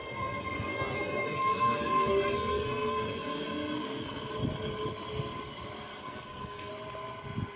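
ScotRail Class 385 electric multiple unit pulling away from the platform: a steady electric motor whine with several tones that slowly rise in pitch, over wheel rumble, gradually fading as the train moves off. Two short low knocks sound about four and a half and seven and a half seconds in.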